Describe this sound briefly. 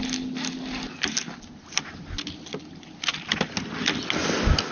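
A few sharp clicks and small knocks from handling a baitcasting reel and a glide bait.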